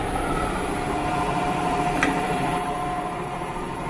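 Ellis 9400 floor drill press running, its variable-frequency-drive 2 hp motor giving a steady hum with a faint whine. A single light click about two seconds in.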